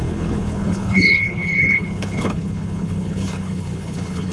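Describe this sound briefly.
Jeep Cherokee XJ engine running at low revs as it crawls over rock.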